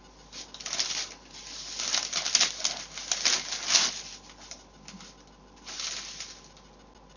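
Brown paper bag rustling and crinkling as a hand rummages in it and pulls out a burger: a long spell of crackling, then a shorter one about five and a half seconds in.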